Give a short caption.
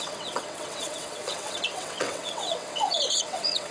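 Baby chicks peeping: scattered faint high peeps.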